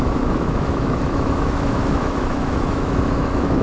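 A 2022 Kawasaki KLR 650 single-cylinder engine, fitted with a Lexx MXe slip-on exhaust, running at a steady pitch while the bike is ridden at an even speed.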